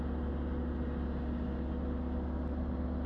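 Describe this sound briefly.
Crawler excavator's diesel engine running steadily with a low rumble.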